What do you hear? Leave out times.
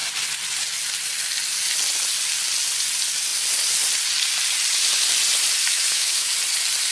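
Sausages, green peppers and onions frying in oil in a cast iron skillet.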